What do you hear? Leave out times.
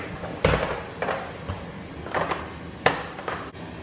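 Toilet stall door being shut and its metal latch worked by hand.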